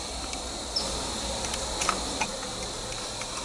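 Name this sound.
insects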